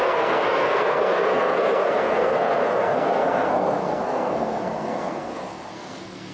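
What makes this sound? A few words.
jet aircraft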